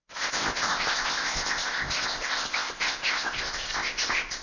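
Audience applause, many hands clapping at once, cutting in suddenly out of silence just after the start.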